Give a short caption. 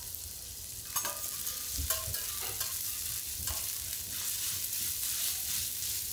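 Garlic rice frying on a teppanyaki steel griddle.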